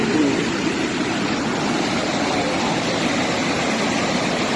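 Lower Falls of the Yellowstone River, a steady rush of water plunging over the brink, heard close up.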